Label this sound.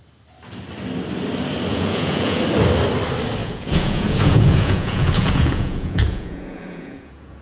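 toy trucks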